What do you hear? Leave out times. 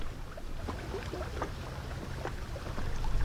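Wind rumbling on the microphone over small waves lapping at a rocky lakeshore.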